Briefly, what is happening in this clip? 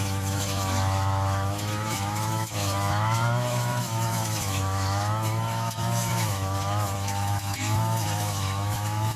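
Backpack brush cutter engine running at high revs while cutting grass.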